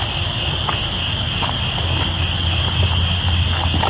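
Crickets chirping steadily, with a low steady hum coming in about halfway through.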